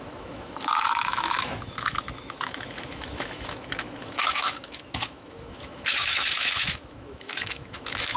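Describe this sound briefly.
Small candy-coated chocolate beads (Gems) rattling and clattering against hard plastic as they are poured and shaken in small plastic candy bottles. The sound comes in four or five short bursts.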